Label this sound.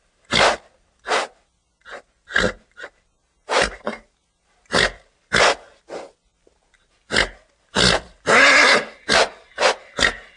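horse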